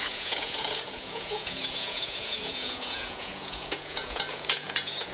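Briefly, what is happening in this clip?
An egg frying and sizzling in hot oil in a wok, while a metal ladle stirs and scrapes, clicking against the wok again and again.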